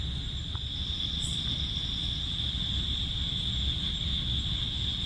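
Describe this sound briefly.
Steady, faint high-pitched chirring of night insects such as crickets, with a low rumble underneath.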